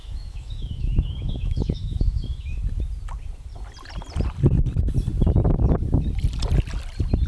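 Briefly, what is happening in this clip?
Kayak being paddled on calm water.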